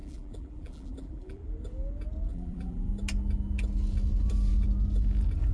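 Chevy Tahoe Hybrid's two-mode electric drive pulling away from auto stop on battery power alone: a motor whine rises steadily in pitch as the SUV gathers speed, over low road rumble that grows louder. A brief steady hum sits in the middle, and there are a couple of light clicks. Heard from inside the cabin.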